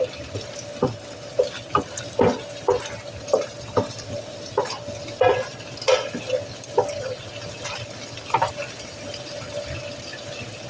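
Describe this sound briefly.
Wooden spoon stirring and scraping diced chicken in a nonstick electric skillet, knocking against the pan in irregular taps with a couple of short pauses, over the quiet bubbling of the chicken cooking in its liquid. A faint steady hum runs underneath.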